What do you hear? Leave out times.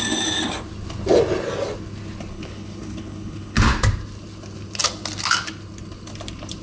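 Kitchen handling over a faint sizzle from a pan of oil.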